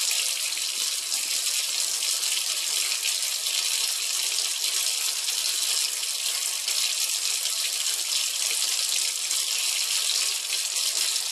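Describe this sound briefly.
Kitchen tap running in a thin, steady stream that splashes into a stainless steel sink, while a Bengal cat laps at the falling water.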